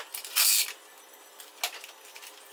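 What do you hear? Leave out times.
Irregular clicks, clinks and clatter of hand tools against the metal and plastic parts of a wall-mounted split air-conditioner indoor unit being taken apart, with one longer rasp late on.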